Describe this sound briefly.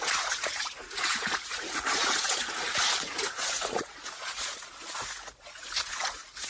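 A hiker's footsteps.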